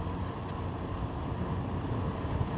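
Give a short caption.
Motorboat under way through chop: heavy wind buffeting on the microphone and water rushing and slapping against the tri-hull, with the Evinrude 70 outboard running underneath.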